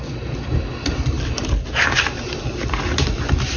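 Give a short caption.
Cash envelopes and a budget binder being handled.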